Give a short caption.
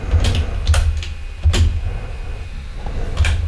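Computer keyboard being typed on slowly: about eight separate key presses at uneven intervals.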